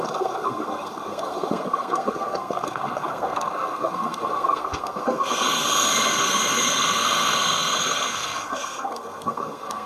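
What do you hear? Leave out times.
Scuba breathing recorded underwater: a steady rush of water and bubble noise.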